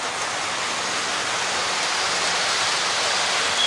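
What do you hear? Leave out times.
Model trains running on the layout's tracks.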